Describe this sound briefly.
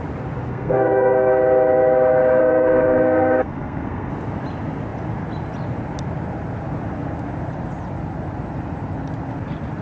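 A multi-note horn sounds two blasts of a steady chord.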